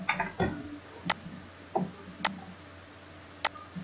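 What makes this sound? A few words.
computer mouse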